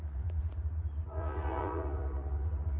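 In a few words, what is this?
train horn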